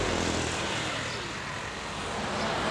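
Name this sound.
street traffic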